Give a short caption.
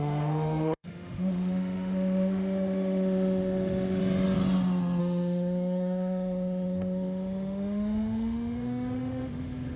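Sport motorcycle engines revving through a hairpin bend, their pitch dipping and climbing as each bike slows into the curve and accelerates out.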